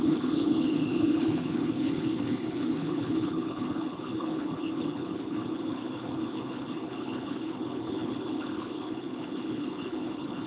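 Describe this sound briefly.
Knife blade ground on the slow-turning water-cooled stone of a Tormek T-4 sharpener, held in a knife jig.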